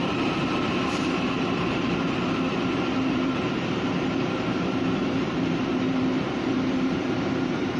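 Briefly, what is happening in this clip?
Taiwan Railway EMU600 electric multiple unit pulling out of the station: a steady running noise, with a motor whine rising in pitch as it picks up speed.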